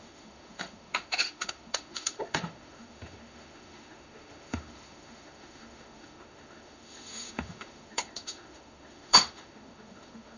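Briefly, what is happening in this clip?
Metal clinks and knocks as an aluminium pressure-washer motor housing and hand tools are handled on a workbench. Irregular sharp taps come in ones and small clusters.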